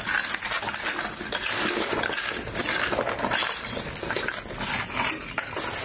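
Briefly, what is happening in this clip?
Broken concrete chunks clinking and clattering as they are pulled out of a broken-open concrete tomb and dropped onto a rubble pile, mixed with hammer knocks on the concrete: a dense, irregular run of sharp clinks and knocks.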